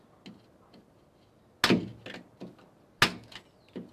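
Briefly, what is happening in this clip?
Club hammer striking a cold chisel to chip a hole through a concrete block wall.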